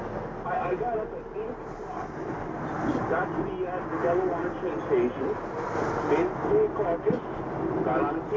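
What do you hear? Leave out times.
Talk-radio speech playing on the radio inside a moving vehicle's cab, over steady road noise.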